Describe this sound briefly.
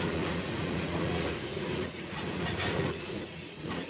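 Oil-train tank cars rolling past, their steel wheels rumbling and clattering on the rails with scattered knocks, and a high-pitched wheel squeal that comes and goes.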